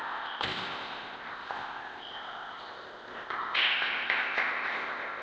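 Table tennis ball clicking sharply off bats and table in single knocks a second or so apart, with a short high ping in the middle. About three and a half seconds in comes a louder rush of noise with several more knocks.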